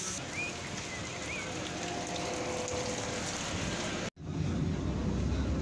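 Steady hiss of heavy rain around a Metrobus at the platform. After an abrupt break about four seconds in, the low steady rumble of the bus running, heard from inside the cabin.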